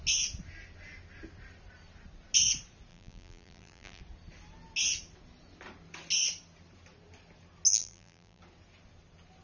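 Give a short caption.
Lovebird calling.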